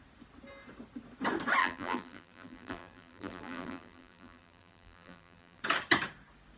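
A fabric laptop bag and clothes being handled on a bed: bursts of rustling and shuffling, then two sharp clicks about six seconds in and another rustle near the end.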